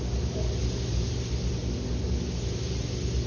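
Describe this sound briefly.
Compressed-air spray gun hissing steadily as it sprays glass coating onto a car's paintwork, over a steady low hum.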